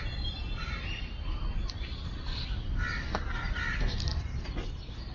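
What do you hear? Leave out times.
Birds calling: runs of short repeated calls.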